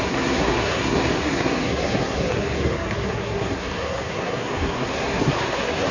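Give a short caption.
Ocean surf: waves breaking and washing in.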